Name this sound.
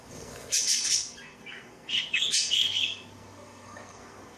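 parakeet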